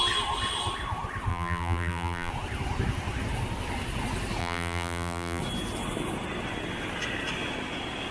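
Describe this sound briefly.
Emergency vehicle siren.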